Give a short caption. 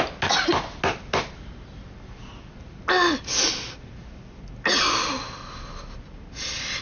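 A woman drinking quickly from a glass.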